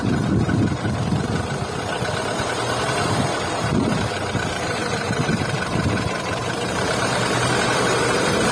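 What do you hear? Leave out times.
VW Polo 9N3's 1.6 BTS petrol four-cylinder engine idling, heard from the open engine bay.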